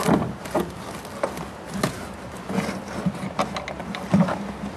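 Irregular knocks, clicks and scraping as an old fiberglass heater box is wiggled loose and pulled out from under the dash, with the loudest knock about two seconds in.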